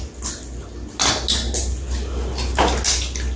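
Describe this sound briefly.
Crab shells being cracked and broken open by hand: a series of sharp, irregular cracks and crunches.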